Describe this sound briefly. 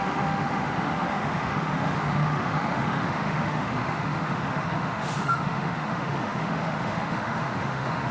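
Crane engines running steadily during a boat lift.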